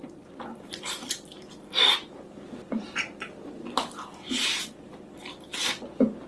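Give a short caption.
Close-miked eating sounds: bites into a sauced fried chicken drumstick and wet chewing, with irregular sharp smacks and clicks from the mouth.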